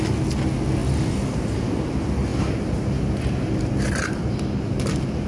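Supermarket background noise: a steady low hum and rumble, with two short sharp clicks, one about three and a half seconds in and another about a second later.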